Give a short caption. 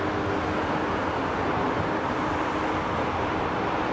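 ED4M electric multiple unit approaching and passing at speed.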